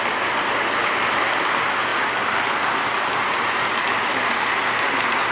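O gauge model train's hopper cars rolling on three-rail track: a steady whirring rush of wheels on rails that grows a little louder as the train passes close.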